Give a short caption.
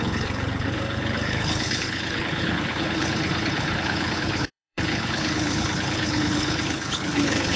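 Massey Ferguson 241 DI tractor's three-cylinder diesel engine running steadily, heard from the driver's seat.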